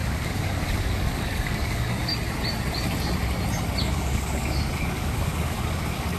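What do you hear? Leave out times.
Steady outdoor background noise.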